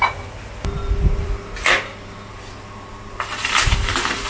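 Stainless mesh strainer handled over a pan of frying oil: a sharp metal tap about two seconds in, then crisp battered fried shrimp clattering from the strainer onto a plate near the end, over a faint steady hum.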